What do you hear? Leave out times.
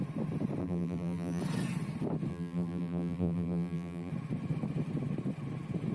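Motorcycle engine running steadily at low speed.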